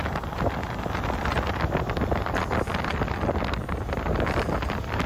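Wind buffeting the microphone of a phone filming from a moving vehicle, a loud steady rush with rapid gusts, over low road noise.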